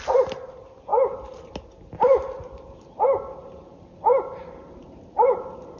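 A Mountain Cur squirrel dog barking at a steady pace, about one bark a second, six barks in all with a slight echo after each. This is a treeing bark, the sign that she has a squirrel treed.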